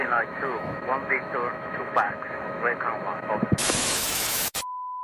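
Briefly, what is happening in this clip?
Radio chatter: thin, narrow-band voices with no clear words over hiss, with a faint steady tone under them.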